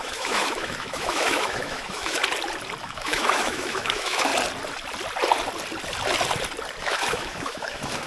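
A person wading through a creek at thigh depth, the water sloshing around the legs in surges about once a second, with each stride.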